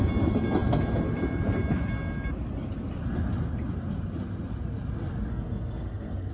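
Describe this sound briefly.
Intermodal freight train's last well cars rumbling and clattering past on the rails.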